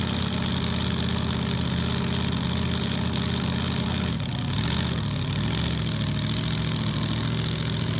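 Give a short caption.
Supercharged dragster engine running at a steady idle, close by.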